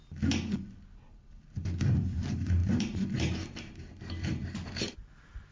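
Knife sawing through a piece of cooked meat on a ceramic plate, the blade scraping against the plate. A short stroke about half a second in, then about three seconds of repeated back-and-forth sawing strokes.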